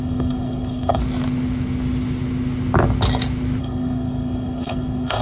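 Small metal hand tools clinking as they are handled on a workbench: a few light clicks, then one sharp, loud clink near the end.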